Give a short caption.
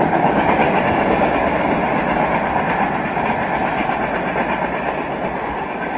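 Passenger train passing close by at speed, a steady rush and clatter of wheels over the rails.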